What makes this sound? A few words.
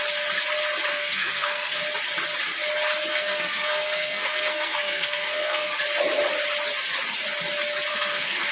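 background noise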